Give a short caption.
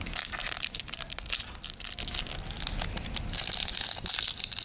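Foil Yu-Gi-Oh booster pack being torn open and crinkled in the hand, a long run of irregular crackling rips, with the wrapper rustling as the cards are pulled out.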